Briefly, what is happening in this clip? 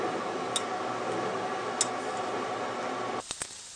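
Light metallic clicks from a four-jaw lathe chuck being turned and adjusted by hand, over a steady hum.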